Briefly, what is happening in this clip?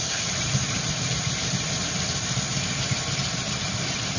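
Tap water running steadily from a faucet into a sink and over small metal block plane parts being rinsed under it.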